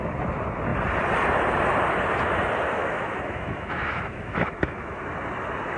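Steady wind buffeting the microphone, with surf washing on the shore behind it. Two short clicks come about four and a half seconds in.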